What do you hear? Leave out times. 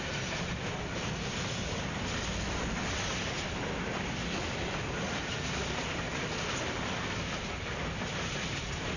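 Container freight train's loaded flat wagons rolling past close by: a steady rumble with the clatter of wheels over the rail joints.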